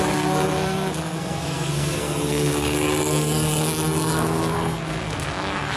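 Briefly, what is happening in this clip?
Several race cars' engines running hard and revving, their pitch rising and falling as they race round the track.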